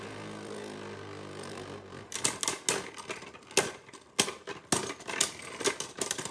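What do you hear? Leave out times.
Beyblade Burst spinning tops whirring and rattling on a plastic stadium floor, clashing with rapid clacking hits.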